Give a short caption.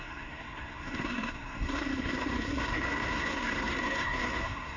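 Dirt bike engine running while being ridden off-road, its pitch rising and falling over and over with throttle changes, with scattered knocks and rattles from the bike on the rough trail.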